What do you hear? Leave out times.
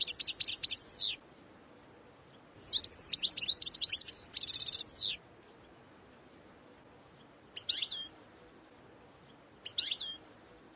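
European goldfinch singing.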